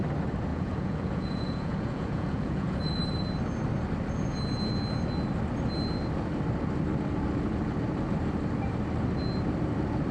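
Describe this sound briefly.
1999 Nova Bus RTS with a Cummins ISC inline-six diesel, heard from the rear seats inside the bus as it drives, engine running steadily.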